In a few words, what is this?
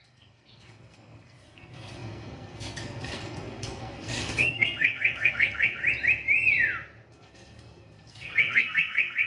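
lory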